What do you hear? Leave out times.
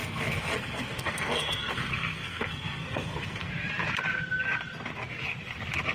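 Irregular metallic clicks and clinks of a ring spanner working the mounting bolts of a Mahindra XUV500's AC compressor.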